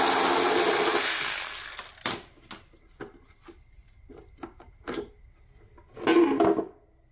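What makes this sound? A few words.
electric ratchet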